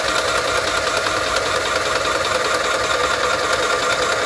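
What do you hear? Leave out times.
Graco airless paint sprayer's electric piston pump running steadily while it primes, drawing water up the suction hose and forcing air out through the return hose.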